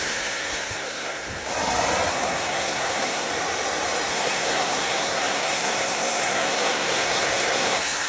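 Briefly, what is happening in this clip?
Turbocharger-based homemade jet engine running with a steady high hiss and whine.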